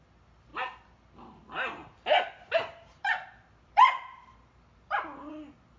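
Great Dane puppy play-barking: about seven short barks over five seconds, the loudest about four seconds in, the last one longer and falling in pitch.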